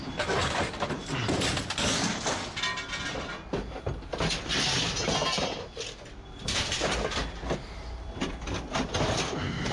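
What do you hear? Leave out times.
Scrap steel appliances being thrown off a truck bed onto a scrap pile: irregular metal bangs and clangs, with sheet metal scraping and ringing between them.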